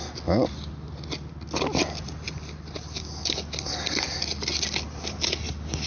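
Metal-detecting pinpointer probe poking and scraping through loose soil and small stones in a dug hole: a run of short gritty scrapes and crunches. A short rising tone sounds about half a second in.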